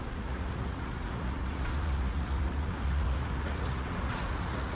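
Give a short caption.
City street traffic noise.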